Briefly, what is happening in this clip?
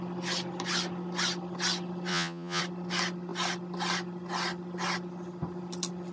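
Notched plastic spreader scraping through wet wheat-starch paste and acrylic paint on paper: a couple of long drawn scrapes.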